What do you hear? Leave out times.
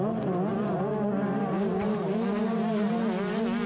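Two-stroke 125cc motocross bike engines revving, the pitch wavering up and down continuously.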